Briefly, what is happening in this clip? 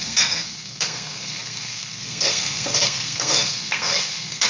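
Chopped garlic and ginger paste with spices sizzling in a little oil in a kadhai, stirred steadily with a metal spoon to keep it from sticking. Several sharp clinks of the spoon against the pan cut through the steady sizzle.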